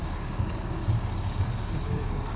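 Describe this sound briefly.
A heavy vehicle's engine running with a low, uneven rumble, with faint voices in the background.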